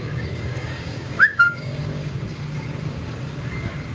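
A short two-note whistle about one and a half seconds in, the first note rising and the second held briefly, over a steady low outdoor rumble.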